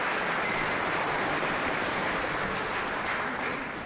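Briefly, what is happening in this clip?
An audience applauding, many hands clapping together.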